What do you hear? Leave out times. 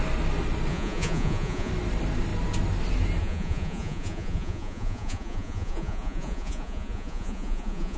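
A medium-size bus running on the road, heard from inside the cabin: a steady low engine and road rumble with a few sharp clicks scattered through it.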